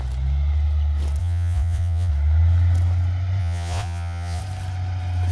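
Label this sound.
tractor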